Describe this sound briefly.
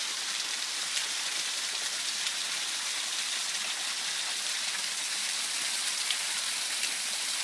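Small waterfall on a rocky creek, water pouring and splashing over boulders close by.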